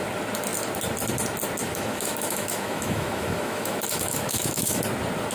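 Irregular small, sharp clicks and crackles, coming in a few quick runs, from hands opening vitamin E capsules to add to a hair mask.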